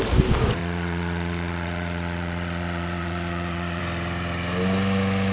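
A steady low drone with a stack of even overtones starts suddenly about half a second in and holds without wavering. Near the end it shifts to a slightly higher, louder pitch, like a held chord changing.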